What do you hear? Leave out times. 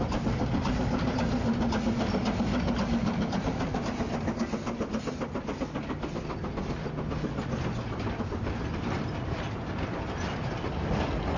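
Narrow-gauge clay wagons rattling and clattering along the track while riding on board, wheels clicking rapidly over the rail joints.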